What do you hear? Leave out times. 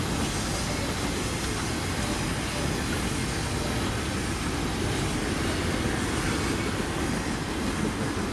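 Freight train rolling by, its cars giving a steady rumble.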